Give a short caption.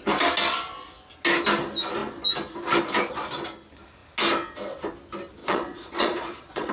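Metal clattering and knocking.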